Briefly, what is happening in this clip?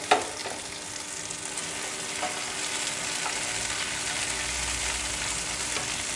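Chopped tomatoes tipped into onions and whole spices frying in hot oil in a nonstick frying pan.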